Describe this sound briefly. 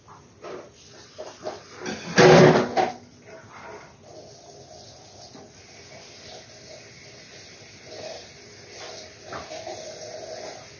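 Hands handling an artificial Christmas tree's branches and light-string plug, with scattered clicks and knocks.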